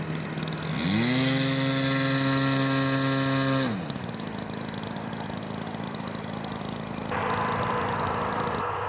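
Quarter-scale Raptor model aircraft's engine throttling up: its pitch rises quickly, then holds steady for about three seconds before cutting off abruptly. After that a fainter, steady engine sound follows.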